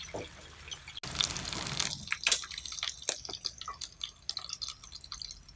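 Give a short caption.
Pork belly frying in hot oil in a nonstick frying pan, the fat sizzling with dense fine crackles and pops.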